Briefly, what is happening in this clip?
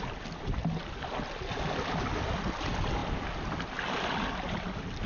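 Sea water lapping and sloshing around a small fishing boat, with wind buffeting the microphone.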